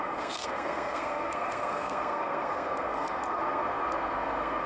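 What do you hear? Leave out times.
A distant train approaching, heard as a steady noise with an even high hum that slowly grows louder.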